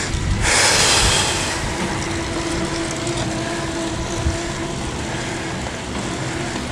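Wind rumbling over a GoPro's microphone while riding a bicycle, under a steady low hum. A brief rushing swell comes about half a second in.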